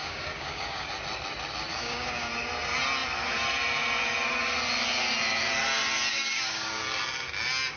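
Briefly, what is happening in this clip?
Small two-stroke pocket bike engine revving hard as the bike laps the course, its buzzing pitch rising and falling with the throttle.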